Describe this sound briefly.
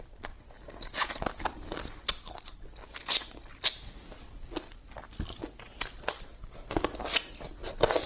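Close-miked chewing and biting of pickled Sichuan-pepper chicken feet: a steady run of wet crunches and sharp little clicks as skin and cartilage are bitten and chewed.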